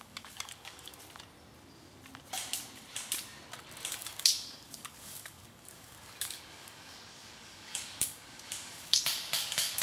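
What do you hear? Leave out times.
Airsoft guns firing.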